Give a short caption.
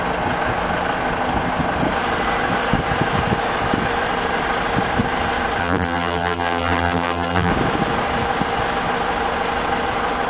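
Heavy engines running steadily on a construction site, a droning hum with several held tones, with faint occasional knocks.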